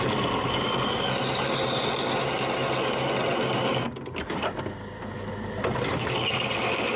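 Bench drill press running, its twist bit cutting into a metal plate. The cutting noise drops away about four seconds in, with a few sharp clicks, and builds again near the end.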